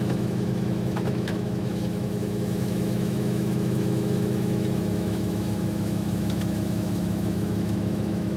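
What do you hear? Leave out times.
Fishing boat's engine running steadily, a constant low hum.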